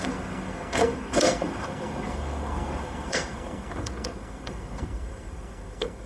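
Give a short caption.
Steel guide rods and a lead screw being slid by hand through a plastic CNC axis carriage during assembly.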